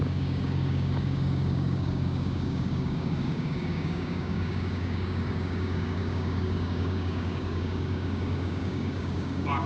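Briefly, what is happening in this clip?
A steady low mechanical hum, like a motor running, throughout.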